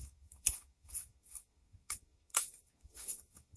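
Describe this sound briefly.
Keys on an Axio Pico netbook's keyboard clicking and rattling as hands press across it, scattered single clicks.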